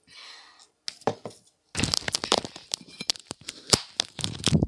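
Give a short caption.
Handling noise on the recording device as it is carried and fumbled.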